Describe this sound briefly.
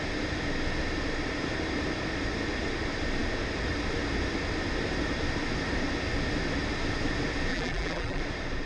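Honda Civic's B18C4 1.8 VTi four-cylinder engine pulling hard at speed down a straight, under heavy wind and road noise from a camera mounted outside on the car's body.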